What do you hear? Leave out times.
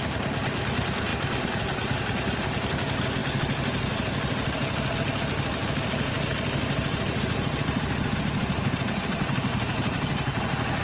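Motorcycle engine idling steadily, with no revving.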